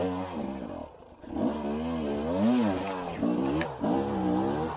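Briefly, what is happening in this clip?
Two-stroke enduro motorcycle engine revving in repeated surges.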